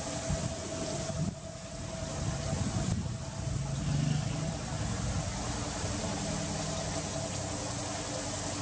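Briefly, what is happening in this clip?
Pressure washer running steadily, its jet spraying water into a car's engine bay: a steady hiss of spray over a low motor hum.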